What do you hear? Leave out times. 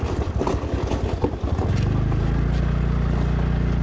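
Motorcycle running along a road, a steady low rumble of engine and riding noise.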